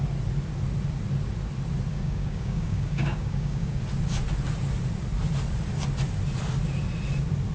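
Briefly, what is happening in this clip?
A steady low hum runs under everything, with scattered light taps and scrapes of a paintbrush.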